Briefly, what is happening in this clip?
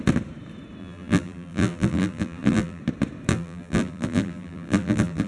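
Aerial fireworks display in full barrage.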